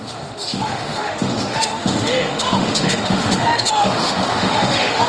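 Basketball being dribbled on a hardwood court amid arena crowd noise that grows louder after about a second, with short squeaks of sneakers on the floor.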